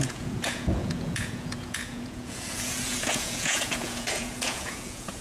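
A lit firework fuse hisses for about two seconds near the middle, amid scattered sharp clicks and taps. There is no explosion.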